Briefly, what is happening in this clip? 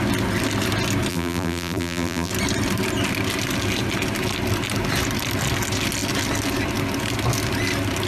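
Many young rats scrabbling and moving about in wood-shaving bedding, a dense, irregular patter of small scratches and rustles over a steady low hum.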